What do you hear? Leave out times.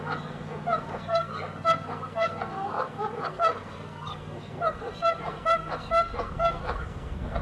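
Canada geese honking repeatedly in short, irregular bouts.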